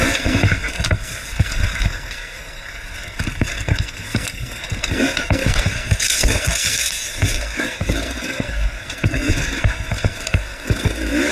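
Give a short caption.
Dirt bike engine running on a rough, rocky downhill trail, its revs rising and falling, under a constant clatter of knocks as the wheels and suspension hit loose rocks. Tall grass scrapes past the bike in places.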